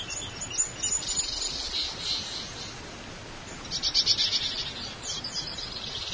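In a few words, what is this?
bird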